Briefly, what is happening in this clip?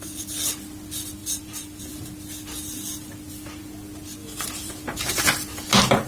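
Marker pen writing on a paper notebook page in faint, short strokes.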